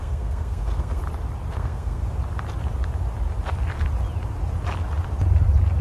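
Footsteps of a person walking: scattered soft scuffs and clicks roughly once a second, over a steady low rumble that grows a little louder near the end.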